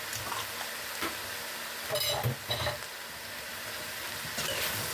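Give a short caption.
Pork, broccoli and green beans sizzling in a stainless steel pot while a metal spoon stirs them, scraping and clanking against the pot.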